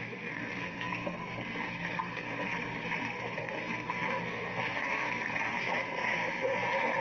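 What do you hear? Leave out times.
Underwater sound of a swimming pool.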